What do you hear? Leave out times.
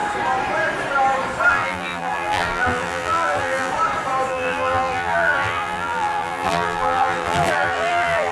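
Oversized over-inflated footballs thrown at a football-toss target board, hitting it with three sharp knocks.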